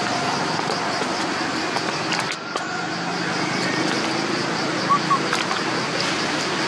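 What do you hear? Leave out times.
Steady high insect drone with a fast pulsing texture, broken by a few sharp clicks.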